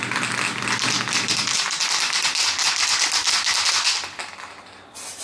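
Aerosol spray-paint can being shaken, the mixing ball inside rattling in quick, even clicks for about four seconds, then a short hiss of spray near the end.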